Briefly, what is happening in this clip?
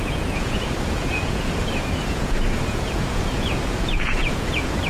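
Small birds chirping in short, quick high notes throughout, over a steady outdoor hiss.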